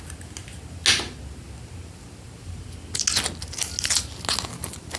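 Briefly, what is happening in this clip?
A small plastic tub of jelly slime being opened by hand and the slime pulled out: a series of sharp plastic clicks and sticky pops.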